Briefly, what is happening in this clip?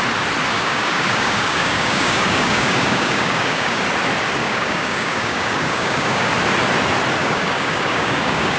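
Motorboat underway: a steady rushing of water along the hull and wind past the bow, swelling and easing a few times.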